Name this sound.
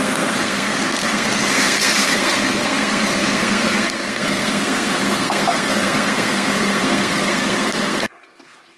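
frying pan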